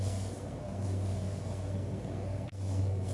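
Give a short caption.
A steady low machine hum, with faint soft scraping of a large knife working the skin off a bluefin tuna.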